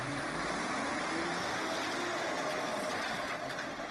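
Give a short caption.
Natural-gas (LNG) engine of a 1994 WhiteGMC WX-64 garbage truck running loud, its speed rising and falling repeatedly as it drives the hydraulics of the Amrep automated rail arm lifting and dumping a recycling cart.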